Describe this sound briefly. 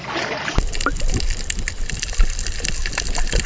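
Underwater water noise picked up by a submerged camera: a steady wash.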